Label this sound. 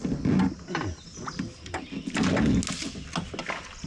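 boat handling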